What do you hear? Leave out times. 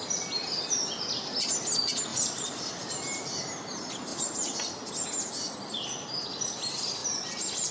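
Many small birds chirping and singing, with quick high-pitched calls and trills overlapping, over a steady background hiss.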